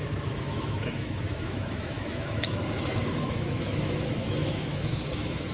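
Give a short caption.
Steady low rumble of vehicle engines and traffic, with faint distant voices and a few light clicks.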